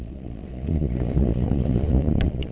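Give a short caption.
Wind buffeting a helmet-mounted camera microphone over the rumble and rattle of a mountain bike riding fast down a dirt and gravel trail.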